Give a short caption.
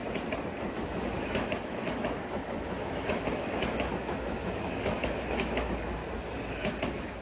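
Metro-North New Haven Line electric multiple-unit commuter train passing on the near track: a steady rumble with an uneven run of wheel clicks over rail joints.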